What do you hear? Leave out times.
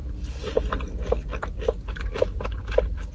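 A person chewing fries with ketchup.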